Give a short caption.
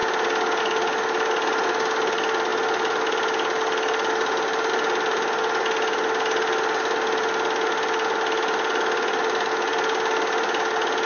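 Film projector running steadily: an even mechanical whir with a constant hum, unchanging throughout.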